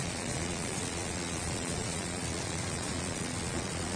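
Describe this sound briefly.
Waterfall pouring down a rock face and crashing onto rocks below: a loud, steady rush of water.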